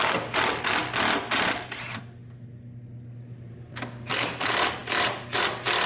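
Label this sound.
impact wrench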